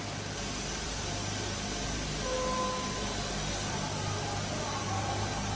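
Gondola ropeway station machinery running steadily with a low hum as a gondola cabin rolls slowly through the station on its drive tyres. A few brief higher tones come through about two seconds in and again near the end.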